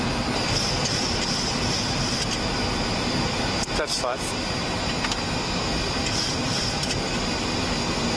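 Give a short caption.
Steady flight-deck noise of a Boeing 737-700 on approach: a constant rush of airflow and engine noise.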